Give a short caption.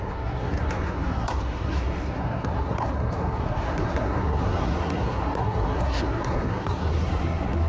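A pickleball rally.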